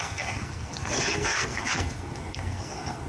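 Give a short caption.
A dog chewing and biting at sweets on the concrete: faint scattered clicks and smacks.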